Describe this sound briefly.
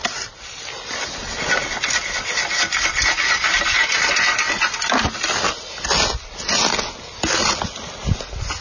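Soil being sifted through a hand-held wire-mesh dirt sifter over a bedded foothold trap.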